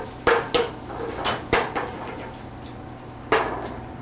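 Metal tongs clacking against a metal sauté pan while squid and octopus are stirred, over the sizzle of the frying seafood. There are about six sharp clacks, several in quick pairs.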